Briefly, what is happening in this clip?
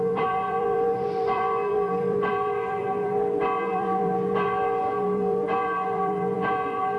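Church bells ringing in a continuous peal, several bells sounding together, each renewed by a steady, regular run of strikes.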